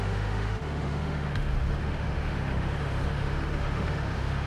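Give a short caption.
Off-road jeep's engine running steadily under load on a steep, rough climb.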